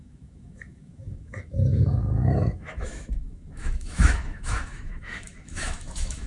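Golden retrievers growling in play: a low growl about one and a half seconds in lasting most of a second, then a string of short growls and huffs while the two dogs tussle.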